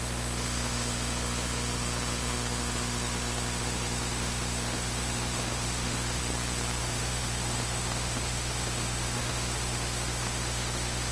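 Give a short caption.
Steady electrical mains hum under a constant hiss of static with a thin high-pitched whine, unchanging throughout: noise from a faulty recording setup rather than any sound on screen.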